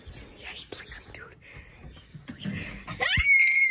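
Hushed whispering, then about three seconds in a sharp click and a loud high-pitched squeal that rises quickly and is held for under a second, the loudest sound here.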